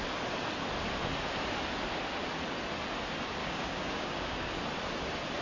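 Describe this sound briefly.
Steady rush of river water flowing at a barrage, an even hiss without a break.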